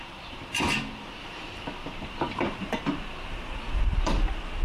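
Flathead screwdriver prying at a snap ring in a transmission case: a few separate metal clicks and scrapes, the loudest about half a second in, with a low bump near the end.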